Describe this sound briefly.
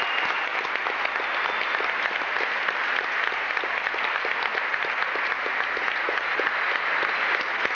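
Theatre audience applauding steadily.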